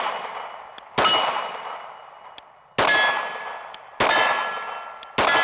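Five 9mm shots from a Glock 48 pistol, spaced about one to one and a half seconds apart. Each shot is answered at once by steel plate targets clanging and ringing, and the ring fades before the next shot.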